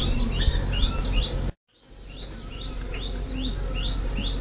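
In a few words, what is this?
bird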